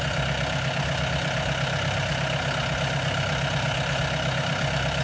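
John Deere tractor engine running steadily with a fast, even pulse, towing a water-wheel transplanter.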